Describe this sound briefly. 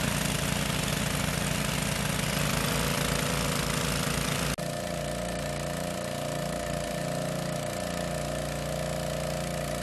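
Small petrol-engine water pump starting up.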